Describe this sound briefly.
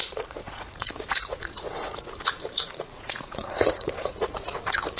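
A person chewing and biting a mouthful of thick noodles and meatballs close-up, with frequent small wet clicks and smacks.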